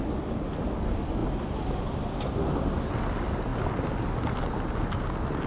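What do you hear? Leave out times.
Steady outdoor rumble of traffic with wind buffeting the microphone.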